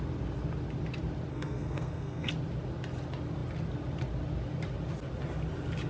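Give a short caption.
Paper photocards set down one by one on a table, with faint scattered taps over a steady low hum.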